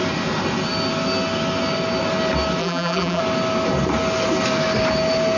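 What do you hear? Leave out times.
Several cylinder vacuum cleaners running together with their heads on carpet.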